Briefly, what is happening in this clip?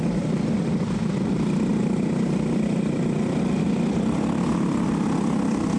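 Racing kart's single-cylinder four-stroke engine running steadily and loud, its pitch holding fairly even.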